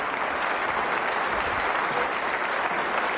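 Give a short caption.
Studio audience applauding steadily as the guests are introduced.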